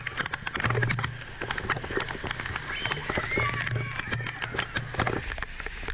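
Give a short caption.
Heavy rain pattering on the camera and splashing on a wet court: a dense spray of sharp drop hits, with children's shouts and squeals.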